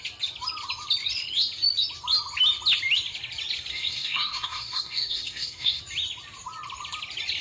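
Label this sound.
birds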